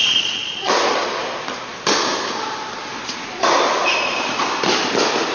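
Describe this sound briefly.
Tennis rally on an indoor hard court.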